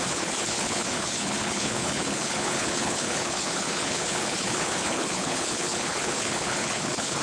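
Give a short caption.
Onion top-tailer machine running: a steady, dense rattle of many onions tumbling across the machine bed, with a steady motor hum underneath.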